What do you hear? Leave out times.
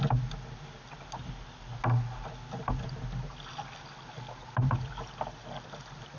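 Kayak paddle being handled and stroked, knocking against the plastic hull, with water sloshing. A handful of sharp knocks.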